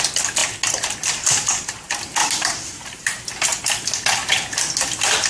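A whisk beating raw eggs in a clear container, clicking rapidly and unevenly against its sides, with a brief lull about halfway through.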